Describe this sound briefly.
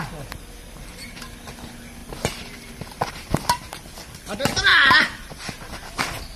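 Badminton rackets striking a shuttlecock during a rally.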